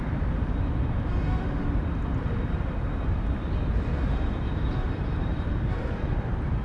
대한민국 서울특별시 서초구 반포2동 649-1 - Han river, Banpo Hangang Park, Dockside Metal Squeak
Banpo Hangang Park, soft water splash, dockside squeaking metal sound.
반포한강공원, 물소리 철썩철썩, 부둣가 쇳소리